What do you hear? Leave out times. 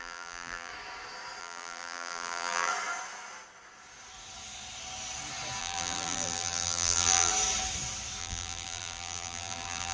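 Small electric drone motors and propellers of a four-engine model Lancaster bomber flying round a pole.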